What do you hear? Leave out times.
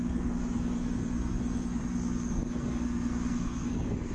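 Articulated city bus's diesel engine idling steadily with a constant low hum, the bus standing still in deep snow.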